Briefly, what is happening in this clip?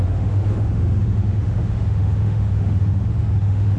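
ATV engine running steadily at an even low pitch, with a constant rushing noise over it.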